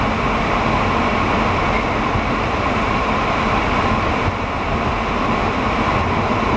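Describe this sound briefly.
Steady road noise inside a moving car's cabin: tyres on pavement and engine drone with a low rumble.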